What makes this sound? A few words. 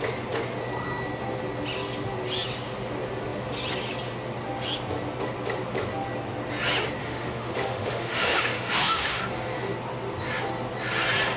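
toy motor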